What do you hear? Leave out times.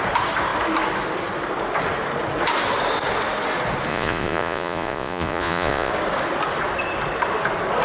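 Table tennis balls clicking off paddles and bouncing on tables in an irregular patter of sharp ticks, with rallies going at several tables at once.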